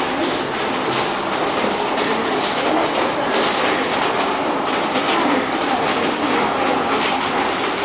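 Steady rain falling and dripping around a covered veranda, with a faint murmur of voices underneath.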